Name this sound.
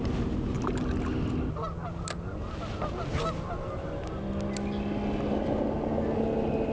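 goose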